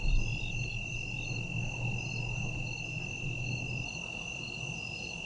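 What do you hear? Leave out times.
Crickets and other insects chirping together at dusk.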